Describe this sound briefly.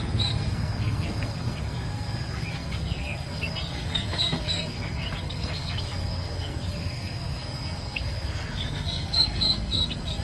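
Newborn chicken chicks and ducklings peeping.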